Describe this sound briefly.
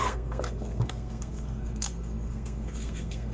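A small handheld power tool cleaning arcing off a fence charger's terminal bolt runs in three short bursts, each winding down with a falling whine as the motor coasts to a stop.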